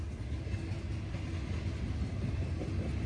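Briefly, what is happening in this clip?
BNSF diesel locomotive horn sounding for the grade crossing.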